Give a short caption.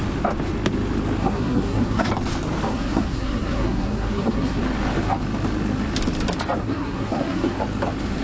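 Evinrude outboard motor running steadily as the small boat moves along, with wind and water rushing past. A few short knocks of gear on deck stand out now and then.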